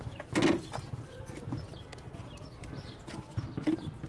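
Jump-starter clamps and cables being handled and clipped onto a car battery terminal: one loud clatter about half a second in, then scattered small clicks and rattles. Birds chirp faintly in the background.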